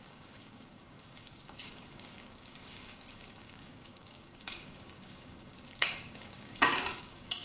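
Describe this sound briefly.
Hot Mysore pak mixture being tipped from a steel pan into a greased steel plate and scraped out with a metal ladle.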